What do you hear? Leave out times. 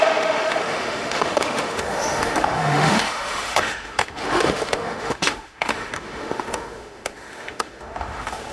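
Skateboard wheels rolling on smooth concrete, broken by a string of sharp clacks from tail pops, board slaps and landings, with the board scraping along a ledge.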